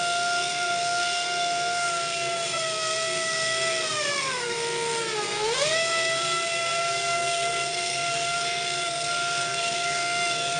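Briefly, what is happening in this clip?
Small air-powered polisher with a foam pad running with a steady high whine over air hiss while buffing painted metal.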